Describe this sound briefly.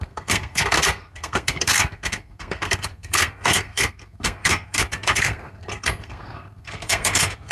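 Irregular metallic clicks and clinks from an antenna and its metal mounting hardware being handled and fitted together by hand, over a low wind rumble on the microphone.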